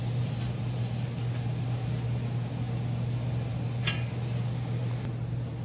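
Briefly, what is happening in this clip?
Steady low machine hum.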